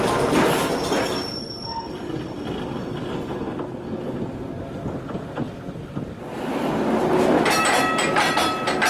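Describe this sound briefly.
Streetcar running on rails with a steady rumble.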